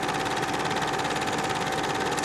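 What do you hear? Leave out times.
8 mm film projector running steadily: an even mechanical whirr with a constant tone that does not change through the shots.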